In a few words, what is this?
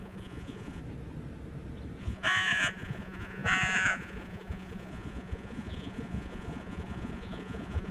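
crow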